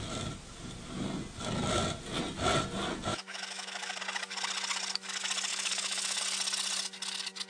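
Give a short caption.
Japanese handsaw cutting a wooden block by hand: rapid, repeated rasping saw strokes that start faint and grow louder.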